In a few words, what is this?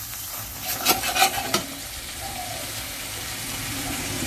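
frying masala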